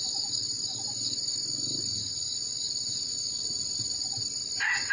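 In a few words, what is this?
junglefowl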